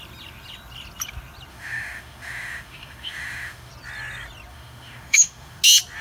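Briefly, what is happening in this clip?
Male black francolin calling.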